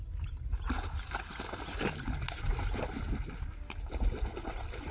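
Water splashing and sloshing: a dense run of irregular splats and sharp clicks, busiest in the middle, over a steady low rumble.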